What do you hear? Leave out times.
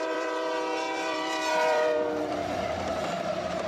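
Diesel locomotive's multi-note air horn sounding three blasts for the level crossing; the pitch of the last, longest blast drops as the locomotive passes.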